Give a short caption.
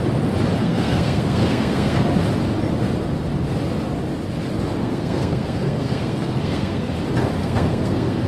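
Freight train of enclosed autorack cars rolling past at speed: a steady rush of steel wheels on rail.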